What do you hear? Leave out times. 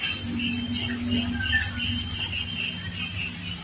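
Kittens and cats eating food off a tile floor: scattered faint chewing and crunching clicks.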